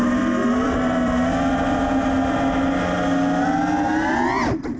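FPV quadcopter's brushless motors and propellers whining at a fairly steady pitch. About four and a half seconds in, the pitch climbs sharply and then drops away suddenly as the motors spool down.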